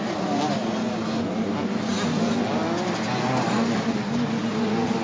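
Several 125 cc two-stroke motocross bikes racing, their engines revving up and down and overlapping as they come over a jump and down the hill.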